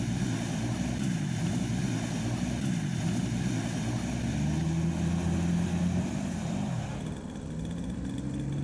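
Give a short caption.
Off-road SUV engine revving hard and unevenly as it drives through mud, rising and falling in pitch.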